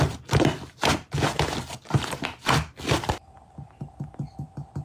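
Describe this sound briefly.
Fluffy slime crackling and popping as hands knead and stretch it, a dense run of irregular crisp pops and tearing sounds.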